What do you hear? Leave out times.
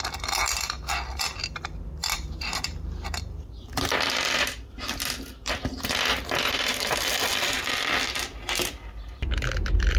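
Small steel bolts, nuts and washers clink lightly as they are handled, about a dozen sharp ticks.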